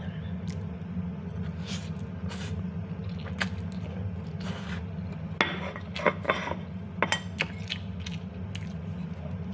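A man slurping and eating a mouthful of very spicy instant noodles: short scattered slurps, sucked breaths and mouth noises, busiest from about five to seven and a half seconds in, over a steady low room hum.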